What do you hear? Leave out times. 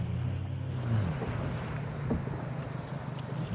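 Outboard engine of a river longboat running.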